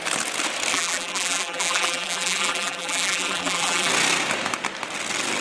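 Demolition derby cars' engines running hard, with a few crunching knocks as the cars ram one another.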